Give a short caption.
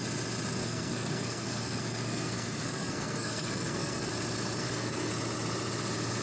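4x4 truck engine running steadily, heard from inside the cab while it drives through deep snow, with a steady low hum and hiss.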